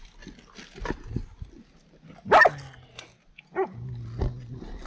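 Dog barking, one loud short bark about halfway through and a weaker one a second later.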